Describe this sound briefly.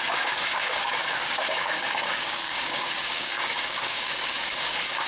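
Hot oil deep-frying flour-dusted green-lipped mussels: a steady sizzle with dense, irregular crackling as the water in the mussels meets the oil.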